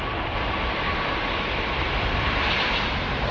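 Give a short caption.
Four Engine Alliance GP7200 turbofans of a Korean Air Airbus A380 at takeoff thrust as it climbs out.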